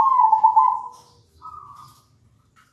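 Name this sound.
zebra dove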